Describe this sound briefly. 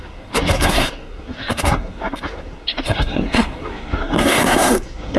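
Craft knife cutting and scraping foam, with hands rubbing and pressing foam model-plane parts: irregular scrapes, squeaks and small clicks.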